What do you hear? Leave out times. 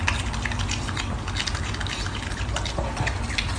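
Raccoon chewing cherries: faint, irregular wet smacking and clicking of its mouth, over a low steady hum.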